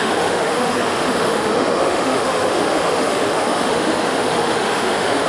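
Kingtex direct-drive 4-needle, 6-thread flat-seamer sewing machine running steadily while fabric is fed through, heard as a loud, constant noise with no clear rhythm.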